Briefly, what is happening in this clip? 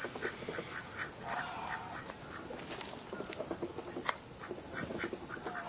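Cicadas droning steadily and shrilly in the summer trees.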